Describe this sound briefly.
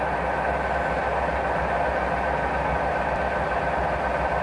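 TOS SUS 63 engine lathe running with its large four-jaw chuck spinning.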